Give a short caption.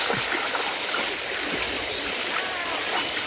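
Shallow stream flowing over stones.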